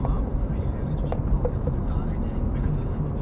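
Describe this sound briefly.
Inside a moving car: steady engine and road rumble while driving.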